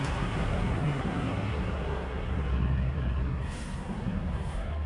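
Street traffic in a busy city centre: vehicle engines running steadily close by, with two short high hisses a little past the middle.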